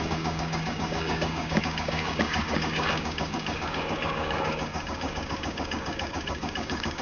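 A 1981 Volkswagen Rabbit's four-cylinder diesel engine running with a fast, even clatter just after a cold start. The sound eases slightly about four and a half seconds in.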